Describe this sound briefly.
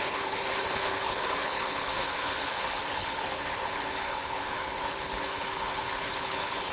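A 450-size electric RC helicopter flying.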